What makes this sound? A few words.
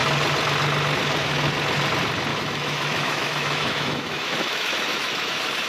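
tractor engine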